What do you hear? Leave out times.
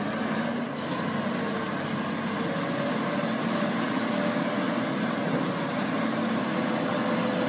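Two large wheel loaders' diesel engines running hard as the machines push against each other bucket to bucket, with several sharp clanks of the steel buckets striking.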